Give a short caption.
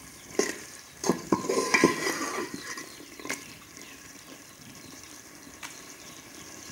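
A perforated metal spoon stirring diced vegetables in a spiced liquid, scraping and knocking against the side of a metal cooking pot (degchi), with a steady soft sizzle of the pot simmering underneath.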